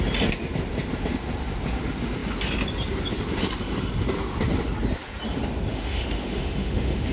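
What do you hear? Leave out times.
An R68 subway train passes close by: steady rumble of the cars, with wheels clicking over rail joints.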